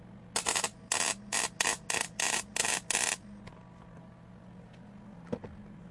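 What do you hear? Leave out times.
MIG welder arc crackling in bursts as subframe connectors are tack-welded into the chassis rails.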